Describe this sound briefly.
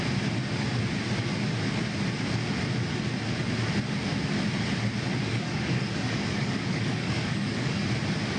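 Steady in-flight cabin noise of a Boeing 787-8 airliner: the low hum of its jet engines and the rush of air over the fuselage, unchanging throughout.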